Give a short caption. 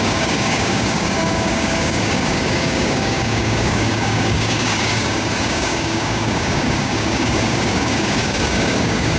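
Sea waves washing and splashing against a stone seawall.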